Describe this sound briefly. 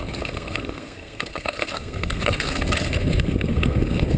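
Mountain bike riding fast down leaf-covered dirt singletrack: wind rushing over the microphone, tyres rolling over dry leaves and the bike rattling and knocking over bumps.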